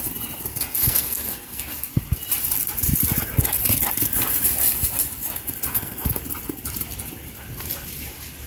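Dogs' paws thudding on grass as they sprint, in irregular low thuds with a quick cluster of them about two and a half to three and a half seconds in.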